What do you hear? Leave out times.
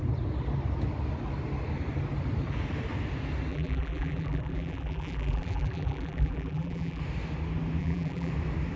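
Steady traffic noise from cars on a busy city boulevard: a constant low rumble with no single standout event.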